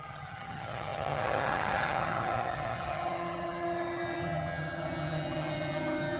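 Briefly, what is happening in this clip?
Fire engine siren with a mechanical wail, its pitch falling slowly and steadily as it winds down, growing louder as the apparatus approaches.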